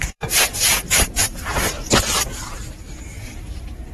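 Soft knocks, clicks and scraping from a metal briquette mould being handled and a wet sawdust-and-coffee-grounds block being turned out, heard in the first two and a half seconds or so.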